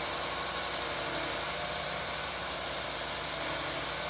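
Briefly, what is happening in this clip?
Steady engine-like hum of running machinery.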